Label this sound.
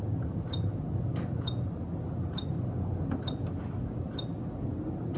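touchscreen click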